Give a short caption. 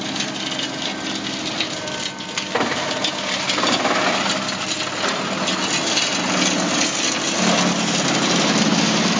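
Komptech wood chipper and its tractor running under load, chipping brush and branches: a steady engine note under a dense noise of wood being shredded.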